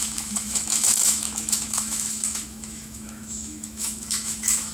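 Hands handling plastic packets and containers of diamond-painting rhinestones: irregular quick clicks, rattles and rustles, loudest about a second in and again near the end, over a faint steady hum.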